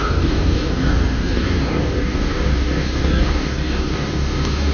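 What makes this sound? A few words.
rumble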